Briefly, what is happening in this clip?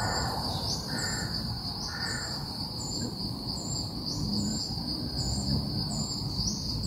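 Outdoor ambience: a steady high insect drone with fast, regular ticking, over which crows caw in short groups of two or three.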